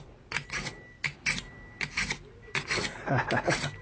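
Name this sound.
knife sharpener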